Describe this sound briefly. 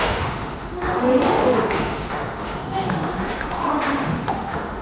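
Table tennis balls clicking off bats and tables in quick, irregular strikes, from rallies on more than one table. Voices can be heard in the background.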